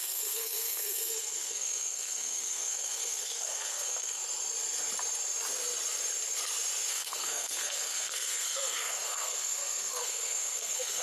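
A steady, high-pitched insect drone, with a higher hiss that drops out about a second in. A single sharp click comes near seven seconds in.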